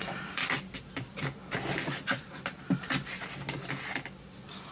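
Irregular light clicks and taps of a plastic model locomotive and small tools being handled on a workbench, with one louder knock right at the start.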